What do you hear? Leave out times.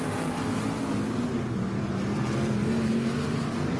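Several 305 sprint cars' V8 engines running together on the dirt oval, their notes overlapping and wavering up and down in pitch as the cars go by.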